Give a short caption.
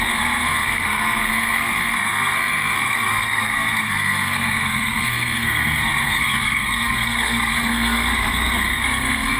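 Stock car's engine at race pace, heard from inside the cockpit: loud and steady, its pitch falling and rising as the car lifts for the turns and accelerates down the straights.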